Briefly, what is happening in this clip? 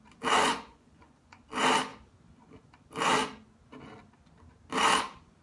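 A triangular saw file rasping through the teeth of a Lie-Nielsen rip-cut dovetail saw.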